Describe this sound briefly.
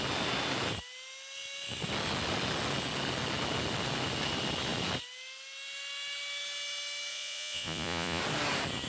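Angle grinder cutting into a motorcycle's metal handlebar.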